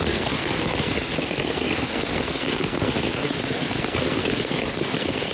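Hail falling on a street: a dense, steady crackle of countless small pellets striking the pavement.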